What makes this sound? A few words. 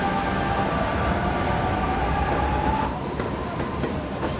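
train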